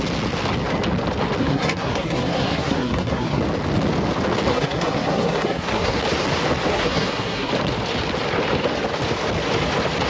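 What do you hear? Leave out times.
Timber Wolf wooden roller coaster train running along its wooden track: a steady rumble and rattle of the wheels, mixed with wind on the microphone.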